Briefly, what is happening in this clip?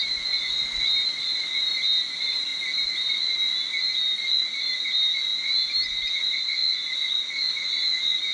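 Dense night chorus of calling insects: a steady, high-pitched, unbroken shrill.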